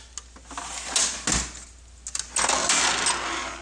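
Craftsman steel toolbox drawers being shut and opened: a sharp click, then a heavy metal clunk about one and a half seconds in, then a drawer sliding on its runners with rattling contents and more knocks near three seconds.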